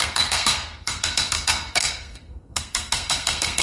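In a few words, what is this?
hammer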